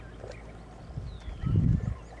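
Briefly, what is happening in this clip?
Wild birds calling in the bush: many short, scattered chirps and two clear falling whistles.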